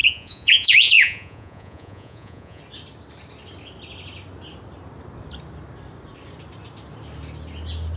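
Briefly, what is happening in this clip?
Caged picahueso, a saltator, singing.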